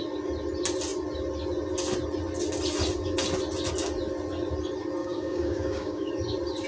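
A few light metallic clicks and clinks as steel tubes of a window grill are handled and positioned, over a steady low hum, with faint bird chirps in the background.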